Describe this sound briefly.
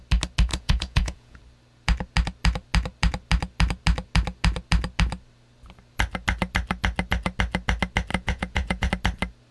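Typing on a Redragon K617 mechanical keyboard with Redragon Red linear switches and SA-profile keycaps.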